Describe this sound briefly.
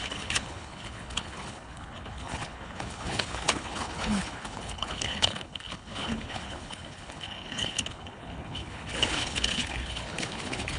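Footsteps and rustling through forest undergrowth, with scattered crackles and snaps of twigs and leaves underfoot.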